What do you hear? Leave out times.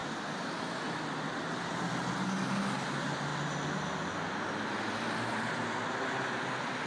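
City road traffic.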